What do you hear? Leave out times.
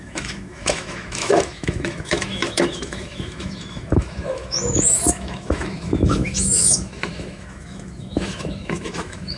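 Handling noise as a cloth is pressed and tucked over a plastic basket: rustling and a few sharp knocks.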